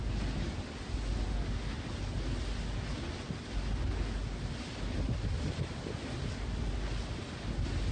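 Wind buffeting the microphone in uneven gusts over the rush of churning sea water and spray along a moving ferry's hull.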